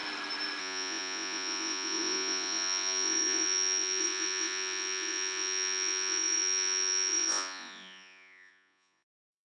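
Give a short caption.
Built-in electric air pump of an idoo inflatable air mattress running steadily as it inflates the bed, with a low hum and a high whine.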